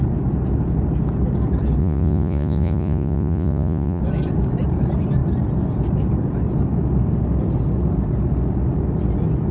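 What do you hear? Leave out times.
Jet airliner cabin noise in cruise flight: a steady low drone of the turbofan engines and airflow heard from inside the cabin.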